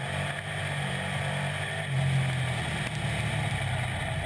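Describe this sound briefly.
Street stock race car's engine heard from inside the cockpit, running hard at racing speed.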